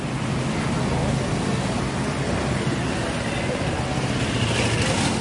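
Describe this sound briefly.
Street ambience: a steady rumble of traffic, with indistinct voices of people in the background.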